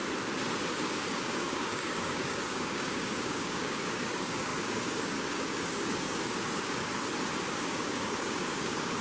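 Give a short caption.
Water from a waterfall cascade rushing steadily over rocks: an even, unbroken rush.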